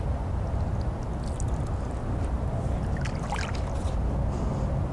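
Water trickling and lapping around a kayak hull over a low steady rumble, with a few brief splashes about a second and a half and three and a half seconds in.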